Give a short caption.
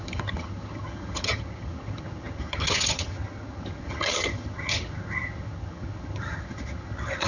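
Interlocking plastic building blocks clattering as they slide out of a tipped toy dump truck onto a wooden table. There are scattered sharp clacks.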